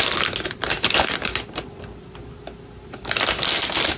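Clear plastic bags holding plastic model-kit sprues crinkling as they are handled, in two bouts with a quiet pause of about a second and a half between them.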